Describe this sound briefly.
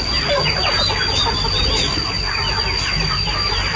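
A flock of free-range chickens clucking, with roosters crowing now and then.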